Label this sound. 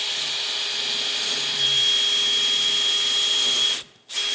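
electric drill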